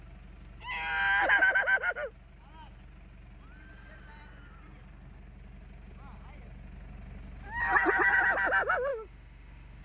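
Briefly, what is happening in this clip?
Whinnying: a man imitating a mare's whinny and a horse neighing back, three loud quavering calls that fall in pitch, with fainter short calls between them.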